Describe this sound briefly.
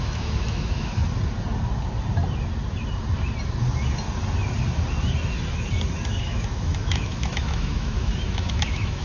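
Eastern gray squirrel chewing seeds held in its paws: crisp crunching clicks, irregular and scattered throughout. Small birds chirp faintly in the background over a low steady rumble.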